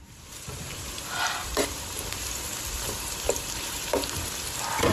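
Chopped onion sizzling in hot oil as it is stirred, the utensil knocking against the pan four times, loudest near the end.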